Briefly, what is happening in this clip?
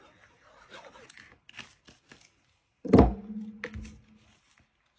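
Liquid glue being spread from a plastic glue bottle's applicator tip onto a cardstock circle: a soft scraping rustle with small clicks.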